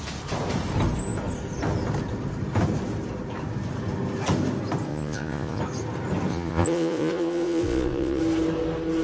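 Industrial shaft shredder grinding and crushing material between its toothed rotors, with several sharp cracks. About six and a half seconds in, the sound changes to a steady two-pitch machine hum.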